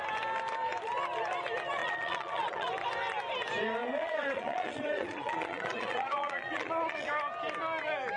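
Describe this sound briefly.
Crowd of spectators shouting and cheering on runners in a cross country race, many voices overlapping without pause.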